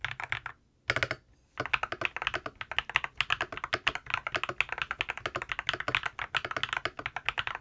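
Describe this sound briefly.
Monsgeek MG108W full-size mechanical keyboard, tape-modded, with lubed Akko Cream Yellow v3 Pro linear switches and SA profile keycaps, being typed on. A few short bursts of keystrokes.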